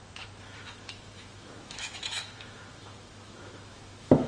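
Mitutoyo vernier caliper being handled with a small machined metal block: a few light metallic clicks, a short clatter of ticks about two seconds in, then a single sharp knock near the end, the loudest sound.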